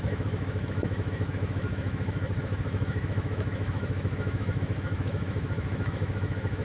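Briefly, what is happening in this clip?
A steady low mechanical hum.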